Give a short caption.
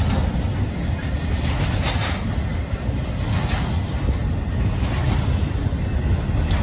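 Union Pacific double-stack intermodal freight train rolling past close by: a steady deep rumble of the cars.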